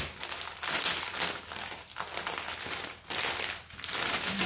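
Plastic packaging crinkling in irregular bursts as a wrapped strip of small plastic bags of diamond-painting drills is handled.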